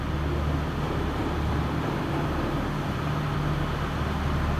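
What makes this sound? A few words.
engine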